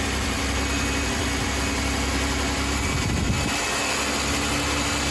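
GM 3800 Series III V6 idling steadily, running properly on a newly fitted MAP sensor, with a brief louder surge about three seconds in.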